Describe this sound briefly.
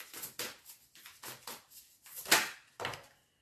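A deck of tarot cards being shuffled by hand: a run of quick, irregular papery flicks and taps as cards slide off and drop onto the deck.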